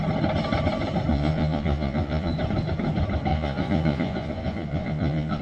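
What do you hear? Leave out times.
Caterpillar crawler bulldozer driving on asphalt: its steel tracks squeaking and clanking over the running diesel engine. The sound fades gradually as the machine moves away.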